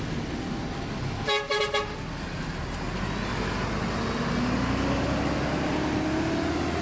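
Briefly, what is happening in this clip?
City bus engines running as the buses pull away one after another.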